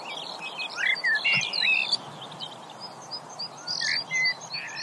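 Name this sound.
bird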